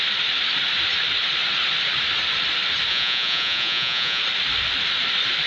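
Steady hiss of rain falling, with one sharp click near the end.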